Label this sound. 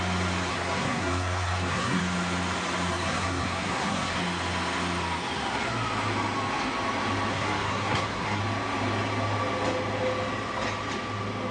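diesel train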